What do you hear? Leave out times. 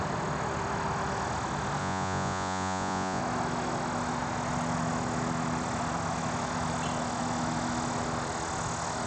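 Eurocopter AS350 Écureuil helicopter flying past: steady turbine and rotor noise.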